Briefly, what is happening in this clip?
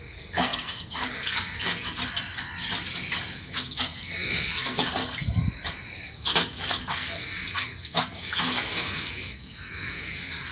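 Diesel fuel being poured from a plastic can into an engine's fuel tank: a steady splashing stream with irregular gurgles.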